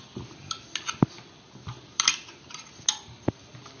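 Scattered clicks, taps and short scrapes as a metal wire-coil soldering-iron holder is handled and tried against the plastic base of a Yihua 908D-II soldering station.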